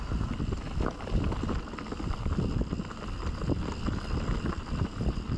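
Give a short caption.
Mountain bike riding a dirt singletrack trail: wind buffeting the action camera's microphone over the rumble of knobby tyres and frequent clattering knocks from the bike over rough ground, growing a little louder through the run.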